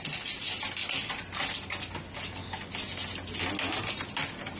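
Light clicks and knocks of a Condura inverter air-conditioner control board in its plastic housing being handled, with its wires and connectors rattling, over a faint steady low hum.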